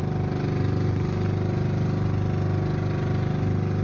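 Motor of an outrigger fishing boat running steadily underway, a loud, even engine drone with a fast, regular pulsing beat.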